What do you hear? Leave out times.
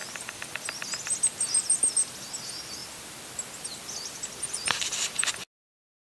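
Wild songbirds in pine trees: many short high chirps and calls throughout.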